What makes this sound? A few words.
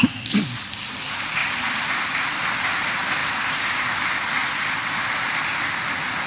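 applause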